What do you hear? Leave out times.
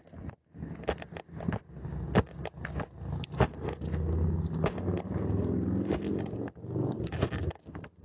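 Sharp scrapes and knocks on the recording microphone, typical of clothing rubbing on a worn police recorder as the wearer moves.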